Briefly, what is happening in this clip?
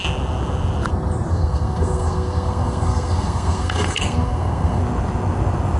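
Low wind rumble on the microphone with a steady high insect trill that breaks off and resumes, and a few short bird chirps. Under these is the faint steady hum of a twin electric-motor radio-controlled plane flying far overhead.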